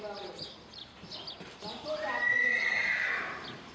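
A horse whinnying once, a loud call of about a second and a half starting about halfway in, rising slightly and then falling away. It sounds over the hoofbeats of a horse trotting on arena footing.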